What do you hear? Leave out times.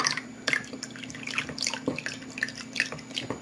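Plastic spatula stirring runny glue slime in a plastic bowl as liquid borax activator is added: irregular short wet clicks, over a steady low hum.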